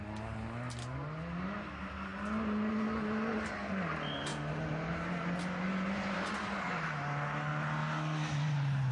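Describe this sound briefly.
Renault Clio RS rally car driven hard through a stage: the engine revs climb and fall repeatedly through gear changes and braking.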